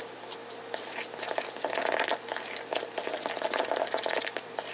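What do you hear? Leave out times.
Metal spoon stirring and scraping thick buttercream icing in a plastic tub, in repeated bursts of scraping and clacking against the sides.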